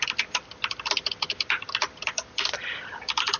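Computer keyboard typing: short runs of quick keystrokes with brief pauses between the runs.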